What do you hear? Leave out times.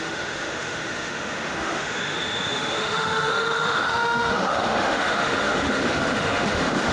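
A rail vehicle, likely a city tram, passing close by on the street.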